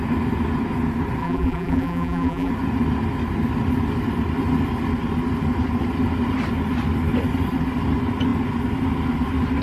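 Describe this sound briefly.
Propane gas forge burners running with a steady, even roar, unchanged throughout.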